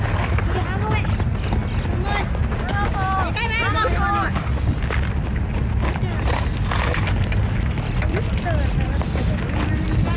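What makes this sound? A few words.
voices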